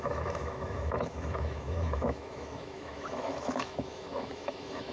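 A gill net being hauled by hand over the side of a wooden boat: the wet net rustling and dripping, with a sharp knock against the hull about a second in and a few lighter knocks near the end.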